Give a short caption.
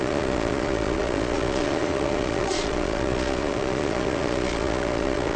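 Steady, loud hum of spray-painting booth machinery and an overhead conveyor, with several steady tones and scattered light clicks.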